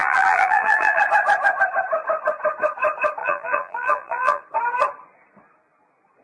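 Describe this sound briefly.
White rooster crowing.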